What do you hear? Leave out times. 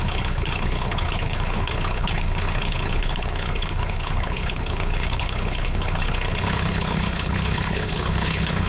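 1984 VW Rabbit's turbo diesel engine idling steadily just after a cold start in freezing weather, with a rapid ticking clatter over a low drone, its exhaust exiting through a stack in the hood.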